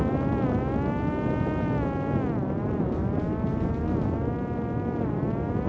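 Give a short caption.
Parrot Disco's electric motor and rear pusher propeller whining in flight.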